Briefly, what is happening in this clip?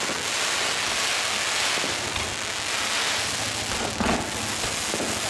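A barrage of aerial fireworks going off in rapid succession: a dense, continuous crackling and popping of many small bursts.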